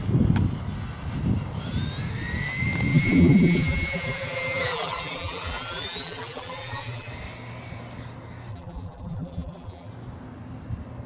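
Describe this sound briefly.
Traxxas Mini Revo RC truck with a Mamba Max 5700kv brushless motor making two high-speed passes. Each time its high whine climbs as it accelerates.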